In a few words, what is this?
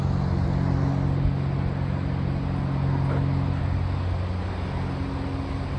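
footsteps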